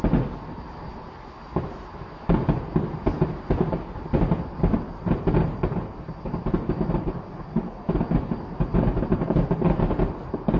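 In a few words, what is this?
fireworks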